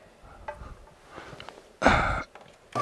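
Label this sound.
shop vacuum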